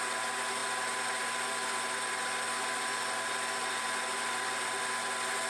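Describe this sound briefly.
Metal lathe running with a parting blade cutting through the aluminium shell of a car air-conditioning receiver dryer: a steady machine whine with a hum.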